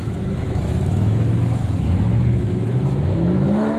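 Car engine running at low revs, then revving up, its pitch rising over about the last second.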